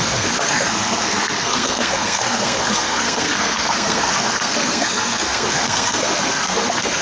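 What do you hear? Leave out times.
Shallow mountain stream running over rocks, a steady, even rush and trickle of water.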